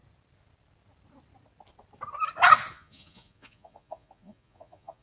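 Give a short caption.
Backyard chickens clucking.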